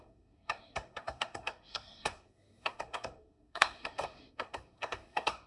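Keys of a Commodore VIC-20 (VIC-1001) keyboard clicking about twenty times in irregular clusters, the F1 key pressed again and again. The program does not respond, and the owner wonders whether the F1 key is not working.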